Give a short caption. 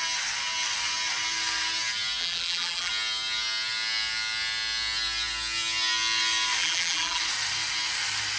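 Philips Series 3000 electric beard trimmer running with a steady buzz while it cuts beard stubble, its pitch dipping briefly now and then.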